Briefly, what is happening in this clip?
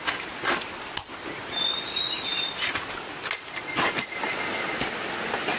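Irregular sharp knocks and clicks over a bed of outdoor noise.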